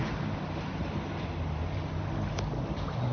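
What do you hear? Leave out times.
Jet ski engine running steadily out on the water, a low even drone.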